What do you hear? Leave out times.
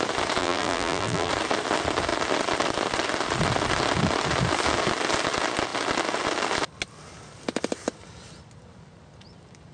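Heavy rain hammering down on a fishing umbrella canopy and the river surface.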